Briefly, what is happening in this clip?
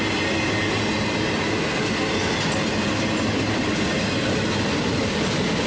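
Continuous welded rail train's loaded rack cars rolling past close by: steel wheels running on the track in a steady, unbroken noise.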